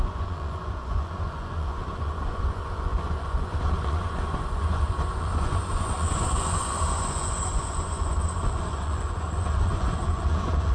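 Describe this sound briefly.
Wind rumble and the drone of the engine and road picked up by a motorcycle-mounted camera while riding at speed.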